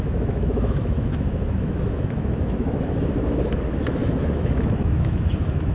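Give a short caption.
Steady low rumbling outdoor noise with a few faint scattered ticks.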